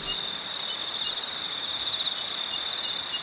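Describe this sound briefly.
Insects calling.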